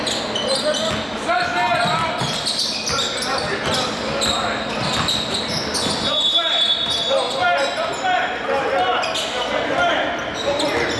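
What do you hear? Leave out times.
Basketball game on a hardwood gym floor: the ball bouncing, sneakers giving a couple of brief high squeaks, and players' indistinct calls, all echoing in a large hall.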